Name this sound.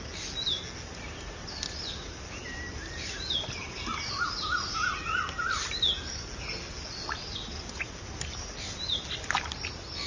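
birds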